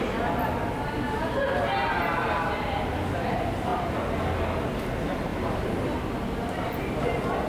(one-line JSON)
{"title": "Ascolto il tuo cuore, città, I listen to your heart, city. Several chapters **SCROLL DOWN FOR ALL RECORDINGS** - Three ambiances April 25 in the time of COVID19 Soundscape", "date": "2020-04-25 11:00:00", "description": "\"Three ambiances April 25 in the time of COVID19\" Soundscape\nChapter LVI of Ascolto il tuo cuore, città. I listen to your heart, city\nSaturday April 25th 2020. Fixed position on an internal terrace at San Salvario district Turin, forty six days after emergency disposition due to the epidemic of COVID19.\nThree recording realized at 11:00 a.m., 6:00 p.m. and 10:00 p.m. each one of 4’33”, in the frame of the project (R)ears window METS Cuneo Conservatory) (and maybe Les ambiances des espaces publics en temps de Coronavirus et de confinement, CRESSON-Grenoble) research activity.\nThe thre audio samplings are assembled here in a single audio file in chronological sequence, separated by 7'' of silence. Total duration: 13’53”", "latitude": "45.06", "longitude": "7.69", "altitude": "245", "timezone": "Europe/Rome"}